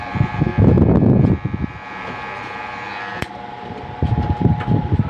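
Electric hair clipper running with a steady hum. Loud low rumbling noises come about half a second in and again around four and a half seconds in, with a single sharp click in between.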